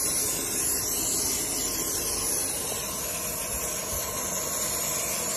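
Hand-pump pressure foam sprayer spraying cleaning foam in a steady hiss.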